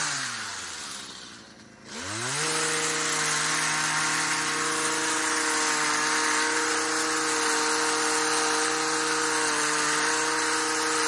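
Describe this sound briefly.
Stihl HS45 two-stroke hedge trimmer running at high throttle while cutting hedge.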